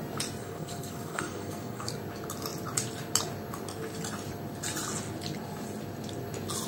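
People chewing and biting fried snacks, cauliflower pakoras and fried chickpeas, with scattered small crunches and clicks over a faint steady hum.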